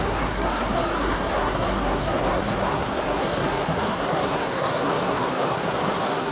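Shallow mountain stream rushing steadily over a rocky bed close to the microphone, with a low rumble underneath that fades out about four and a half seconds in.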